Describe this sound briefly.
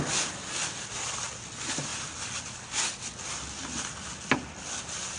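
Rustling handling noise from a handheld phone being carried and moved.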